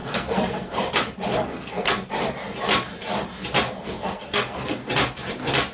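A 50cc mini chopper's kickstarter being kicked over again and again, about eight strokes coming a little faster toward the end, each with a short high squeak. The engine does not catch, a sign of fuel not getting through a filthy carburettor.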